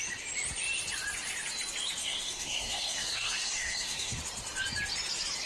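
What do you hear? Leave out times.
A chorus of many wild forest birds singing and calling at once: dense, overlapping chirps, trills and whistles.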